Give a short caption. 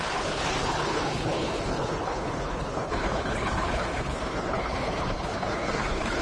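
Radio-controlled Traxxas TRX-4 Sport rock crawlers driving on wet pavement and through a rain puddle.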